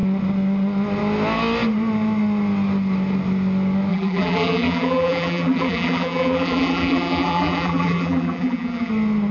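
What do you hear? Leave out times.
Osella PA9/90 sports-prototype racing engine heard onboard at full racing effort, revving up through the gears with quick upshifts.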